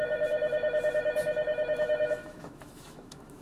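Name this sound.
bell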